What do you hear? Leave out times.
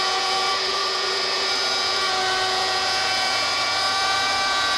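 DeWalt compact router running at full speed while its edge-profiling bit cuts a shallow first pass along the edge of a pine board, a steady high whine with slight shifts in pitch as the cutting load changes.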